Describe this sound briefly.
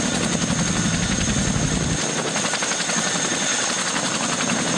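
CH-47 Chinook tandem-rotor helicopter running on the ground with both rotors turning: a constant rushing noise from the rotors and twin turbine engines.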